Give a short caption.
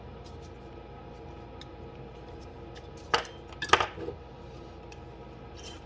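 Small glass jars and a plastic syringe being handled and set down on a wooden workbench: faint ticks.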